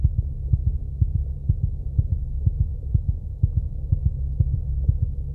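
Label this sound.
sound effect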